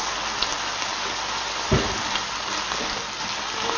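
Chikuwa and cabbage sizzling steadily in a frying pan as they are stir-fried in yakiniku sauce. There are a few light clicks of the stirring and one dull knock a little under two seconds in.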